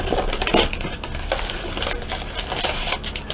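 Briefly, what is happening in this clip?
Hands unsealing and opening a cardboard trading-card hobby box and its wrapped packs: crinkling and tearing of plastic wrap, with scattered sharp taps and knocks of cardboard being handled.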